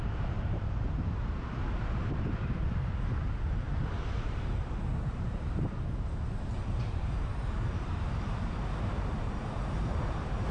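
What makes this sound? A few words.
car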